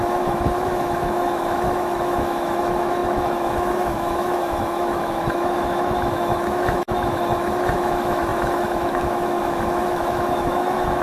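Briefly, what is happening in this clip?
Electric scooter motor whining at a steady pitch while cruising at constant speed, over wind noise on the microphone and rumble from the road.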